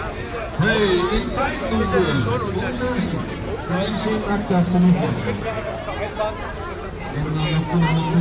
cologne, altstadt, heumarkt, weltkindertag 08
soundmap nrw: social ambiences, art places and topographic field recordings